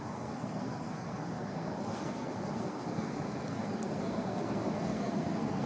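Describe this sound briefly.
Steady low outdoor background rumble that slowly grows louder, with a couple of faint clicks.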